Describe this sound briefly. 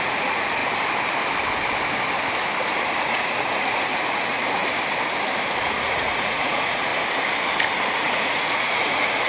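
Small woodland stream running steadily down a little cascade: an even rushing of water. A few short clicks sound over it.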